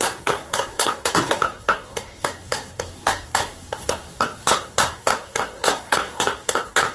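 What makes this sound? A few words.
cleaver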